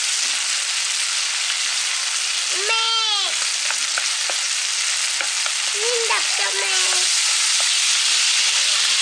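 Food sizzling as it fries in a hot pan, with a few light clicks in the middle; the sizzle gets a little louder about six and a half seconds in. A short, high voice-like call sounds about two and a half seconds in.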